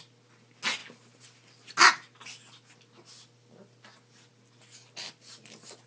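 Two Pekingese dogs play-fighting, giving a handful of short, sharp play noises, the loudest about two seconds in.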